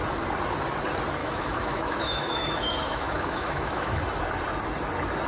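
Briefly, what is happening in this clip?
Steady, high-pitched insect chorus over a low hiss.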